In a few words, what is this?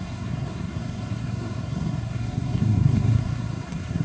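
vehicle engine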